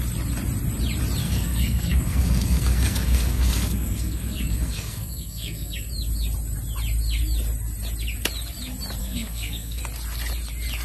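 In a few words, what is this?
pruning shears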